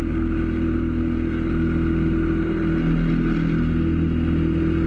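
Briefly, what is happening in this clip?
Stage 1 Predator 212 single-cylinder four-stroke engine on a Mudskipper Twister mud motor, running loud and steady as it drives the boat along, with only slight wavers in speed.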